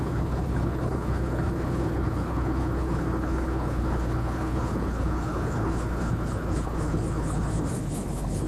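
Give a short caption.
Small two-bladed helicopter's engine starting on the ground.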